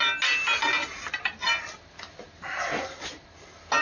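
Metal clanks and clinks of a breaker bar and socket on the crank bolt of a small-block Chevy as the crankshaft is forced round by hand, turning stiffly. A burst of ringing clinks comes just after the start, then a few scrapes, and a single sharp clack near the end.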